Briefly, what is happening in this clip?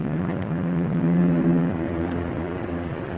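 Steady low mechanical rumble at a working fire scene, with faint voices.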